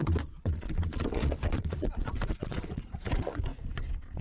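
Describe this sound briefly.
A large blue catfish thrashing in the angler's hands knocks the camera about against the kayak.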